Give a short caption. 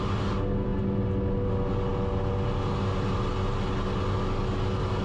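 Renault Mégane R.S. 265's turbocharged 2.0-litre four-cylinder, tuned to about 340 hp, heard from inside the cabin while driving hard at speed.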